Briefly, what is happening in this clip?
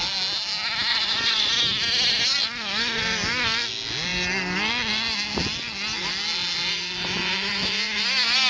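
Small two-stroke petrol engine of a 1/5-scale HPI Baja RC buggy revving up and down as it drives over sand, its pitch rising and falling constantly.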